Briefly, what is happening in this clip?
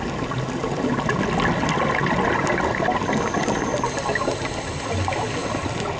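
Scuba diver breathing through a regulator underwater: slow, repeated swells of exhaled bubbles rumbling and fading between breaths.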